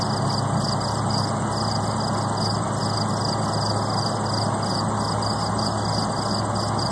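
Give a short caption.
Crickets chirping in a steady, rapid pulsing trill.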